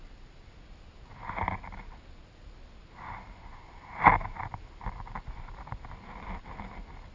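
Muffled river-water noise picked up by an underwater camera resting on the gravel riverbed. There is one sharp knock about four seconds in, and scattered small clicks after it.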